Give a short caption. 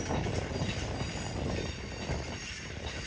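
A train running along the track.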